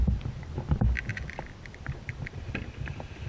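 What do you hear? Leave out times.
Canoe on the water heard through a camera dipped below the surface beside the hull: muffled sloshing and gurgling over a low rumble, with irregular knocks and clunks.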